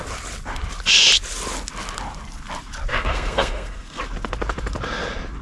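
Labrador retriever panting, with two loud, short breathy bursts about a second apart near the start, over light crackling.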